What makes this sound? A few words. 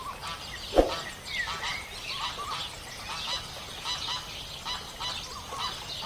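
turkey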